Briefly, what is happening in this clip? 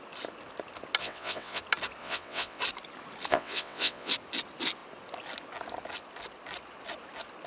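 Mountain stream flowing steadily.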